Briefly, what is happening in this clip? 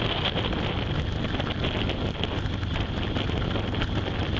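Moving vehicle's engine and road rumble with wind noise on the microphone, steady and heavy at the low end.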